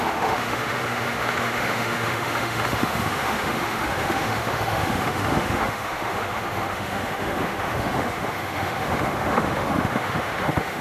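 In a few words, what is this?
scooter engine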